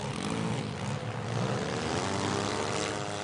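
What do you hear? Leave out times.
Many compact demolition derby cars' engines running at once, several revving up and down, over a dense, steady engine din.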